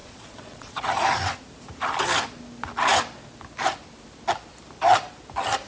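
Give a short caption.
A paintbrush spreading wet black acrylic paint across a canvas.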